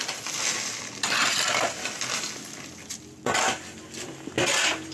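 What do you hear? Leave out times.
Metal shovel scraping and scooping rubble and dirt off a dirt floor.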